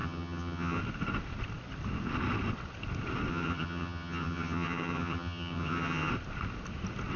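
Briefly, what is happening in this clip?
Kayak paddle strokes in calm sea water.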